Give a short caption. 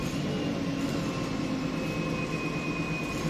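Inside a MAN 18.240LF single-deck bus.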